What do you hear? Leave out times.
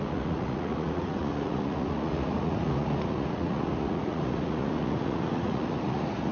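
Steady rush of ocean surf breaking on a sandy beach, mixed with wind.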